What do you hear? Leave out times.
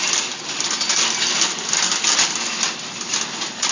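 Shopping cart rattling and clicking in quick, irregular ticks as it is pushed along a hard store floor.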